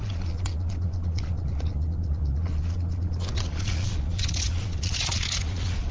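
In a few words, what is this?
piping bag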